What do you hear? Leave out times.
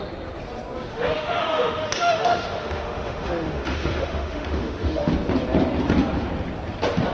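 Players' footsteps thudding on a wooden sports-hall floor during indoor ultimate frisbee play, ringing in the large hall.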